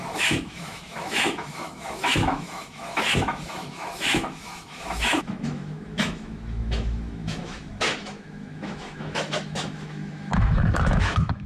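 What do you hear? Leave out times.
A string of sharp clicks and knocks from a bicycle being handled in a workshop repair stand.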